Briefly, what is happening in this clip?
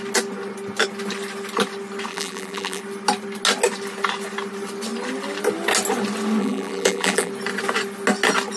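Dishes being washed by hand at a kitchen sink.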